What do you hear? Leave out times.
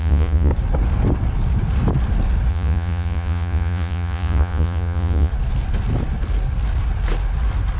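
Wind buffeting the microphone and rolling tyre noise from a moving ICE Sprint X 26 recumbent trike on an asphalt path, a steady loud rumble. Scattered small clicks and rattles run throughout.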